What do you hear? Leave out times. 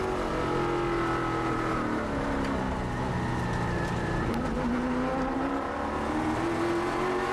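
In-cabin sound of the HQ Holden Monaro's racing V8 at speed.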